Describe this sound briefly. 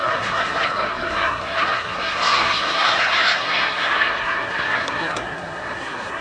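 Turbine engine of a giant-scale radio-controlled F-15 Eagle model jet in flight: a continuous jet whine and rush whose pitch wavers up and down as the model manoeuvres and passes.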